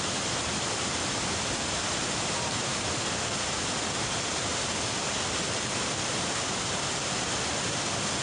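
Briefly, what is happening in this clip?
Waterfall: white water cascading down a rocky drop over boulders, a steady rush that does not change.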